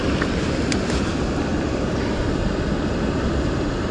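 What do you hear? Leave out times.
Steady rushing noise, even in level throughout, with a few faint clicks.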